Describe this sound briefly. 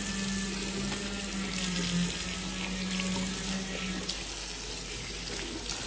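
Water from the tap running and splashing into a ceramic wash basin as the bowl is rinsed, with a crumpled plastic bag rubbed over the wet surface.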